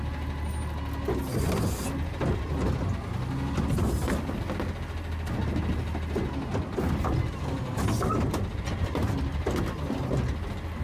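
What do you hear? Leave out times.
Curotto-Can front-loader garbage truck working at the kerb.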